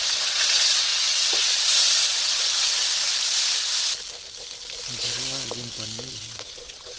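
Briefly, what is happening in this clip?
Spice paste poured into hot oil and onions in an iron kadhai, sizzling loudly.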